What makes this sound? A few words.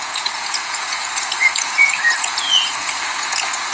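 stream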